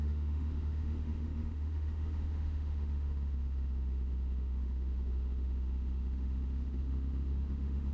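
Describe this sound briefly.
1964 Volkswagen Type 2 Microbus's air-cooled flat-four engine pulling steadily uphill. Its exhaust note rises and eases gently in pitch a few times over a heavy, deep rumble.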